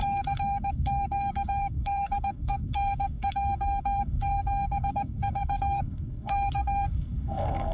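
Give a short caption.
Xiegu X6100 transceiver sounding Morse code (CW) as a single steady tone keyed into dots and dashes, first a CQ call sent by hand on a paddle.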